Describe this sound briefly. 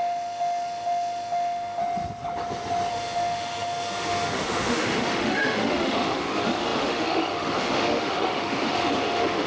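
A level-crossing warning bell rings in a steady beat.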